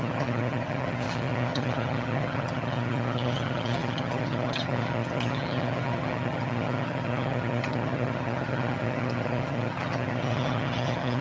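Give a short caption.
Close-miked eating sounds: chewing fries and a cheeseburger.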